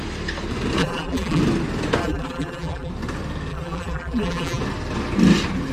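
Outdoor street background: a steady low rumble with scattered clicks and knocks, the loudest a little over five seconds in.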